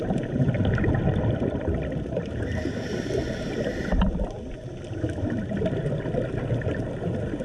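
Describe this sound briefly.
Underwater ambience through a camera housing: a steady low rumble of water movement.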